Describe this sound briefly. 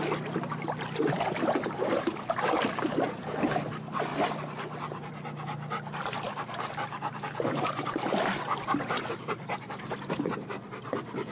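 Bernese mountain dog panting while it swims, quick regular breaths close to the microphone.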